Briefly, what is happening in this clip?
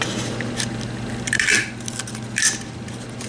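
Close-up crinkling and rustling of paper and thin cardstock being handled.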